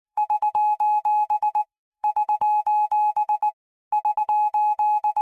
Sound effects > Other mechanisms, engines, machines
Morse Code SOS
This sound was created by Vital to mimic old equipment receiving an SOS distress signal, so it contains some white noise. 这个声音是使用Vital制作的，用于模仿老旧设备接收SOS求教信号，所以有一些白噪音,你可以直接下载而无需任何顾虑。